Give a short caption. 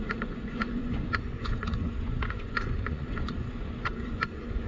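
Bicycle riding along: a steady low rumble of tyres and wind on the microphone, with frequent light clicks and rattles and a faint steady hum.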